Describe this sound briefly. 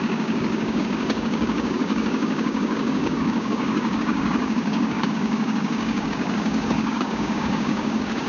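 Small engine of a bamboo train (norry) running steadily under way as the platform rolls along the rails, with a constant drone and no change in speed.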